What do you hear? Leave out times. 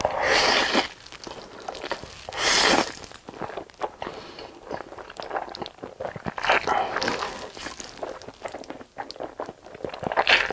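Close-miked eating: noodles slurped in long, wet pulls and chewed.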